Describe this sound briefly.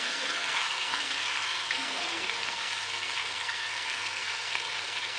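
Marinated chicken leg pieces frying in a little hot oil in a pan, a steady sizzle that holds level throughout.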